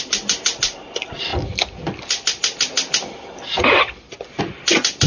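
Gas stove burner's spark igniter clicking rapidly, several clicks a second, in three runs as the knob is held at LITE. Near the end the burner catches and a low steady burner noise follows.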